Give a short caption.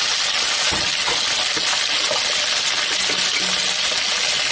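Fish frying in hot oil in a wok: a steady sizzle with a few sharp pops and crackles.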